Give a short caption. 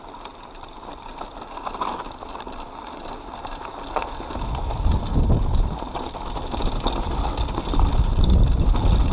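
Mountain bike ridden over a rocky dirt trail: tyres crunching on gravel and stones with clatter from the bike, under a low rumble of wind on the microphone.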